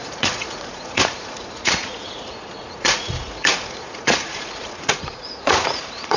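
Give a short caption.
Hatchet chopping the branches of a dead, dry conifer.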